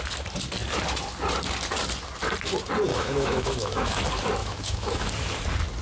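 Golden retriever's breathing and small vocal noises close to the microphone, over scattered clicks and crunches on gravel.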